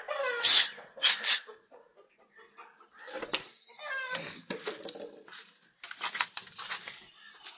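Aseel chickens clucking and squawking in short, pitch-sliding calls, near the start and again about three and a half seconds in, with several sharp noisy bursts between them.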